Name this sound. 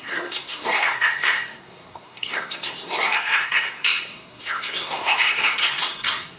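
baby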